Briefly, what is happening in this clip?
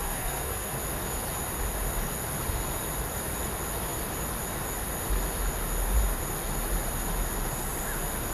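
Steady outdoor river ambience.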